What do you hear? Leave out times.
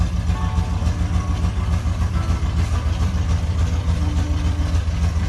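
Rover P6's 3.5-litre aluminium V8, derived from a Buick engine, running at a low, steady idle while the car creeps slowly along.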